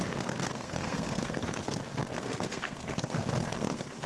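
Mountain bike riding fast down a loose gravel and stone trail: the tyres crunch steadily over the stones, with a dense clatter of small knocks and rattles.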